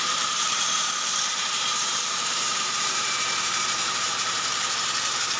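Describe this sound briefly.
A large vertical band saw running steadily while a short hardwood log is pushed through the blade and sawn into slabs.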